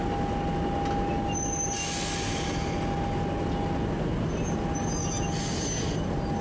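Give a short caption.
A diesel train running on the line, with a loud, steady rumble of wheels and machinery.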